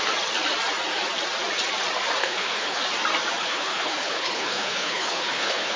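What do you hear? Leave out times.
Steady sound of a river's running water, an even rush with no bird calls standing out.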